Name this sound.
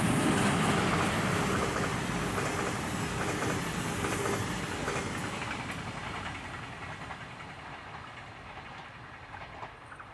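passenger train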